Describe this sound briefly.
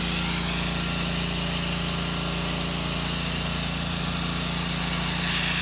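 Hot-water extraction carpet-cleaning machine running: a steady hum of the vacuum with a rushing hiss of air and water through the stainless steel wand as it is drawn across the carpet in strokes.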